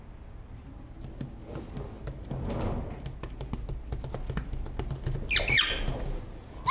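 Superb parrot (Barraband parakeet) chattering to itself: a run of soft clicks and a quiet mutter, then a loud call about five and a half seconds in, and another starting right at the end.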